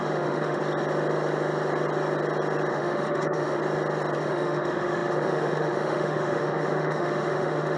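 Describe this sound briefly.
A 1/12 scale radio-controlled DUKW amphibious truck model running on the water, heard from on board. It gives a steady, unchanging engine-like drone with a constant hum, from its drive and its engine-sound unit.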